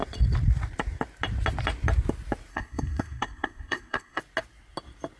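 A quick run of sharp knocks, about four or five a second, with dull thumps under the first half, stopping about four and a half seconds in.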